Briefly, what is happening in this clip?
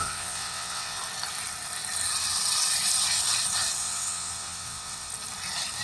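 Beef short ribs searing in olive oil in an enameled cast-iron Dutch oven.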